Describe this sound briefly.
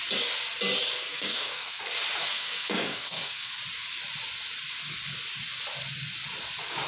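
Shredded cabbage stir-frying in a wok over a gas flame: a steady sizzle with the spatula scraping and clacking against the pan.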